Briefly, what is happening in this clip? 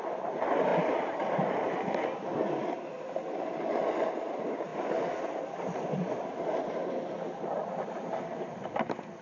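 Snowboard sliding and carving down packed snow, a steady scraping rasp that swells and eases with the turns.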